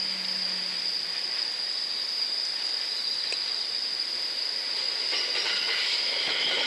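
Steady high-pitched insect chorus, crickets singing in the trackside grass at night. From about five seconds in, the running noise of the approaching JR West 227 series electric train builds, with rail clicks, and grows louder toward the end.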